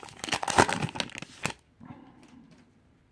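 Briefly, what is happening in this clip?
2018 Topps Heritage High Number baseball card pack wrapper crinkling and tearing as it is ripped open and the cards are slid out.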